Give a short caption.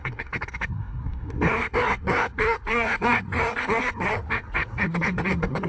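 Hunters' mallard duck calls blown hard and fast: rapid feed chatter and runs of hen quacks, with several calls going at once.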